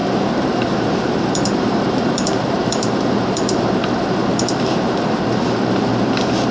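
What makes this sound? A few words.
computer clicks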